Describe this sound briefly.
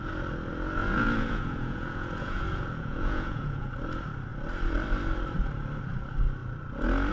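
Dirt bike engine revving up and down again and again while riding, with the bike rattling and clattering over rough ground.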